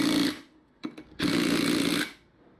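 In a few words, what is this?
impact wrench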